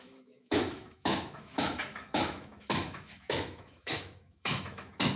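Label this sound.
hammer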